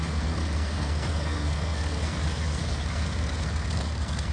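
Ford Trimotor's three radial engines running at low power as it taxis, a steady low rumble.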